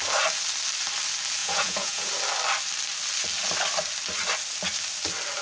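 Chopped onions and ground spices sizzling in hot oil in a non-stick frying pan while a spatula stirs through them, scraping the pan in strokes roughly once a second over the steady sizzle. The masala is being fried to cook out the raw taste of the spices.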